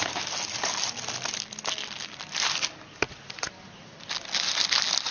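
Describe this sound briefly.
Clear plastic wrapping around a new keyboard crinkling as it is handled, in irregular bursts.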